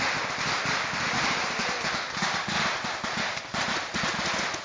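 Paintball markers firing in rapid runs, many sharp pops in quick succession, over a loud steady hiss.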